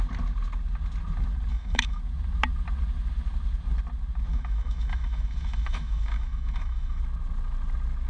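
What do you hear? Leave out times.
Off-road 4x4 driving slowly over a rough, muddy track: steady engine and drivetrain rumble with occasional knocks as the vehicle jolts over ruts.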